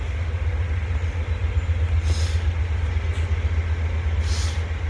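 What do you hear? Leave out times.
Diesel freight locomotives rolling slowly toward a stop, a steady low rumble with three brief high hisses.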